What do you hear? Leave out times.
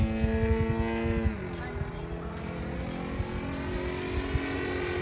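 Radio-controlled model aeroplane's engine droning overhead in flight.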